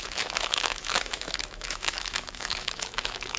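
Plastic wrapper of a Nature Valley granola bar crinkling in a series of quick, irregular crackles as it is opened by hand.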